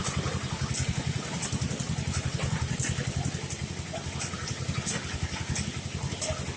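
An engine idling with a steady low throb, with short high-pitched chirps now and then over it.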